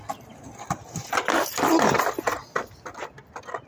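Skateboard rolling on concrete with a few clicks, then a loud scraping slide of the board along a flat bar lasting about a second, followed by scattered clacks as the board comes off.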